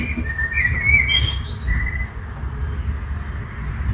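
A small bird chirping: a few short, high, gliding notes in the first two seconds, over a low steady background rumble.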